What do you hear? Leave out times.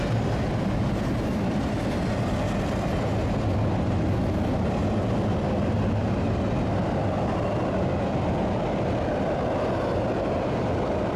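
Double-stack container freight train rolling past: a steady loud rumble of cars on the rails, with faint high wheel squeals mid-way.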